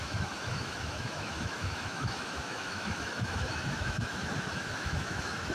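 Muddy floodwater rushing down a flash-flooded riverbed: a steady rushing noise, with irregular low thumps underneath.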